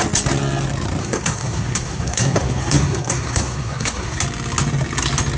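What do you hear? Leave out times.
Two Beyblade Burst spinning tops whirring against each other in a plastic stadium: a steady low whir broken by many short, sharp clacks as they strike.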